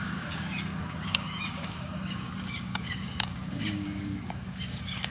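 Steady low rumble of wind and water, with faint high chirps repeating throughout and a few sharp clicks. A short low hum comes in about three and a half seconds in.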